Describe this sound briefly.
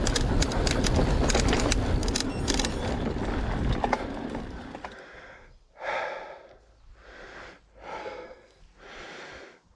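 Mountain bike running over a rough woodland trail: wind rushing on the microphone, tyre noise and the bike rattling and knocking over bumps.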